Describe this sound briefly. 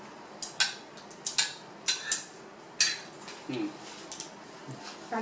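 Scattered sharp clicks and clinks of metal cutlery against plates and crab shell while steamed crab is eaten, about ten short strikes at uneven intervals.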